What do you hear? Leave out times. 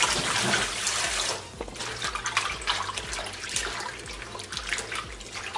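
Kitchen tap running into a stainless steel bowl while gloved hands rub and swish pig feet in the water.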